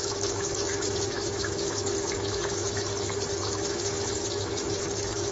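Pot of chicken curry gravy simmering on a gas stove, with faint bubbling and small ticks over a steady low hum.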